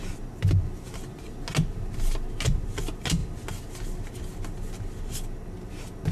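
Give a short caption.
NBA Hoops trading cards being flipped through by hand, each slid off the front of the stack in turn: a run of light, irregular card-on-card clicks and slides, with a few louder taps.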